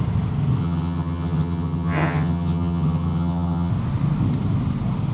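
Scooter ridden in slow traffic: steady low engine and road rumble, with a brief hiss about two seconds in.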